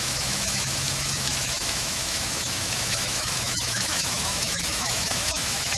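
Steady hiss of falling water and spray, with a faint low hum underneath.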